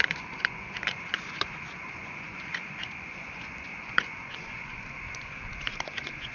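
Raccoons foraging on dry leaves and pine straw: irregular light crackles and sharp clicks, the loudest about three and a half seconds in, over a steady hiss.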